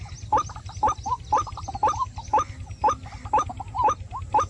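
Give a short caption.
White-breasted waterhen calls.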